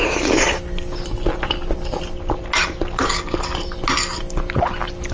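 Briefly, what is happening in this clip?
Close-miked chewing while eating coconut curry.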